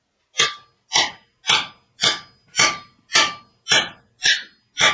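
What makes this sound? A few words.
blacksmith hammer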